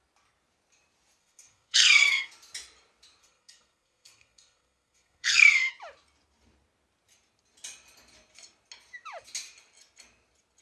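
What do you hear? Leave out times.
Alexandrine parakeets squawking.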